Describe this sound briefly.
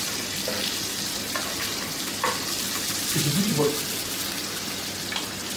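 Sea bass fillets frying in a pan with a steady sizzle, with now and then a short clink or scrape of a utensil against the pan.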